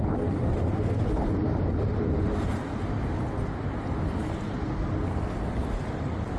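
Wind buffeting the microphone over a steady low rumble of boat and water noise on open harbour water.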